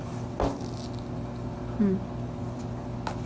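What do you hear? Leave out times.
Handling noise from an iPad in a leather folio case: scattered taps and knocks as the case and tablet are gripped and the cover is folded.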